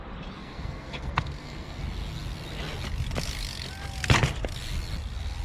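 Bike tyres rolling over skate park concrete with a steady low rumble, and one sharp knock about four seconds in as the bike comes down from a foot jam whip.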